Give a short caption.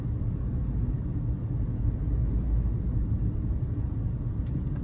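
Steady low rumble of road and engine noise inside a car cruising at motorway speed.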